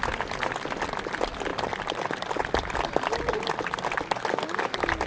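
Audience applauding steadily, with a few faint voices in the crowd.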